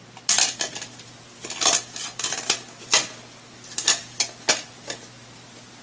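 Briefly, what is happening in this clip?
Plastic Mr. Potato Head toy parts clacking against the hollow plastic potato body as a child handles them and pushes a piece into the top: about eight sharp, irregular clacks.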